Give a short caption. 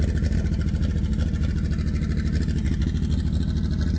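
Race car's engine idling steadily with a fast, even pulse.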